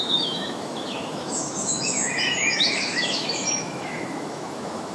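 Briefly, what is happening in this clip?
Several songbirds singing, with many short phrases following and overlapping one another, over a steady low background noise.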